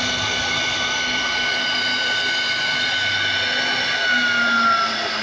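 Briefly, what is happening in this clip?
CNC wood router's 4.5 kW spindle motor running with a steady high whine as its bit cuts into a wooden relief panel.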